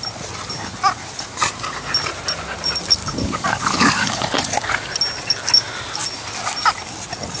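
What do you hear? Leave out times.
Two dogs play-fighting.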